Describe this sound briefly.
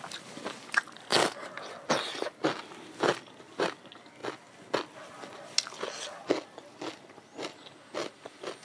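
A person eating rice, dal and vegetable curry with the hand: chewing and biting mouthfuls.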